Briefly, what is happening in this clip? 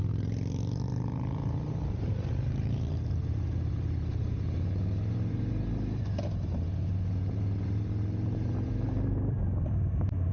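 Motorcycle engine and exhaust heard from on the bike while riding, the engine note rising and falling several times with throttle and gear changes.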